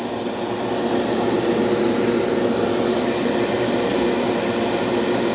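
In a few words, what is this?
airbrush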